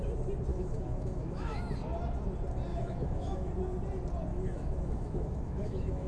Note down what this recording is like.
A recording made around the perimeter of an athletic field. Children can be heard at a nearby playground, and sounds from a baseball game in the opposite field carry over into the recording. Two people rode through the connecting street on all-terrain quads, causing a large spike in the recording level. My microphone placement wasn't as exact as I thought it was and most of the activity is heard from the left side, but this resulted in the unintentional effect of hearing the expansive reverb/echo present in this area in the right channel. [Tascam Dr-100mkiii w/ Primo EM-272 onmi mics]